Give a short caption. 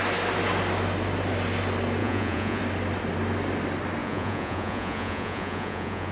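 Street traffic at an intersection: a steady low engine hum from idling vehicles.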